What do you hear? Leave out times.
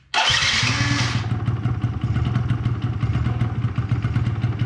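2005 Yamaha Zuma YW50's 49cc two-stroke engine cold-starting.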